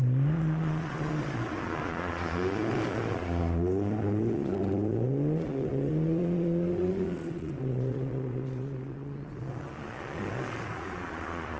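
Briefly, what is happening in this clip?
Classic rally cars driven hard on a snowy gravel stage, engines revving up and dropping back with gear changes in three spells of hard driving.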